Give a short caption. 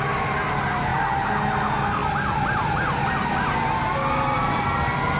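Several emergency-vehicle sirens, fire trucks among them, sounding at once: overlapping slow rising and falling wails.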